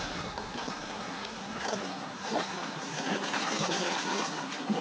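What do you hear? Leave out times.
Shallow stream water rippling and burbling over stones.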